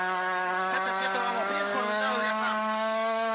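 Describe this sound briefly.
Rally car engine heard from inside the cabin, running at high, steady revs on a gravel stage.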